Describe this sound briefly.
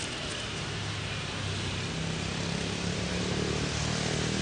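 Engines running with a steady low hum that slowly grows louder.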